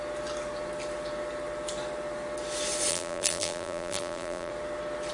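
Instant noodles being slurped from a bowl with chopsticks: a short slurp about two and a half seconds in and a few soft clicks from eating, over a steady faint hum.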